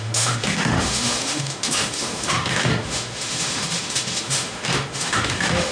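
A heavy mass of hard candy being worked by hand, giving irregular soft thuds and slaps about once a second, the loudest about half a second in.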